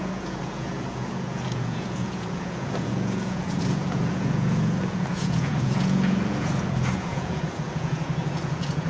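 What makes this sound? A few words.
vehicle engine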